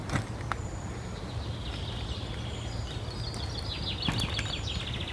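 Small woodland songbirds singing faintly: a warbled phrase about two seconds in, then a rapid trill of quickly repeated notes near the end, over a faint low rumble and a couple of soft footsteps.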